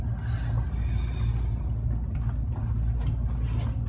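A steady low rumble with a few faint, short knocks in the second half.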